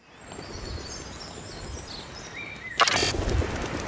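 Outdoor ambience fading in with faint bird chirps, then about three seconds in a sudden loud flutter of pigeons' wings as a flock takes off.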